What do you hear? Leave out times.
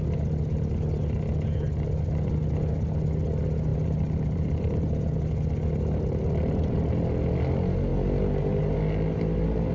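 Light airplane's piston engine and propeller running steadily.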